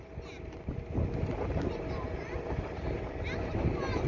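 A hay wagon riding along: the steady drone of the engine pulling it, low rumble from the wagon and wind on the microphone.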